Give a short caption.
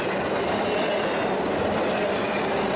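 Double-stack container well cars of a Union Pacific freight train rolling past.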